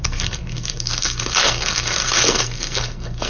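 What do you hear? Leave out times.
Foil trading-card pack wrapper crinkling and crumpling as the pack is opened by hand.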